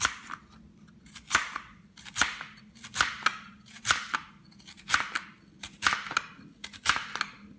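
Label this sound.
knife chopping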